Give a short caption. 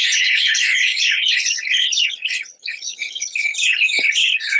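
Small birds chirping continuously in a dense chorus of short, high calls.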